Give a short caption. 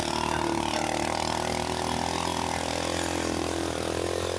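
Small motorcycle engine running continuously under load, heard from the pillion seat as the bike climbs a steep track; its note rises and falls a little with the throttle.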